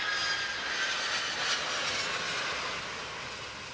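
Jet airliner flying past low, its engine noise a steady rush with a faint high whine that slowly fades away.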